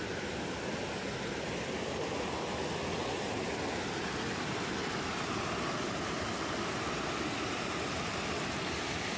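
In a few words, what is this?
creek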